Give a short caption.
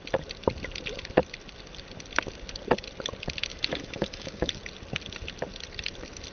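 Underwater sound over a coral reef picked up by a submerged camera: a steady hiss full of dense tiny clicks, with muffled water swirls that swell now and then.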